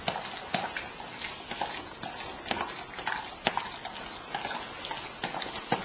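Horse in a stall, close up: faint, irregular clicks and knocks, a few every second, with no voice or steady tone.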